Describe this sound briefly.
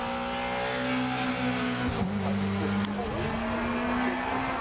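Race car engine at full throttle on a hillclimb. Its pitch climbs slowly.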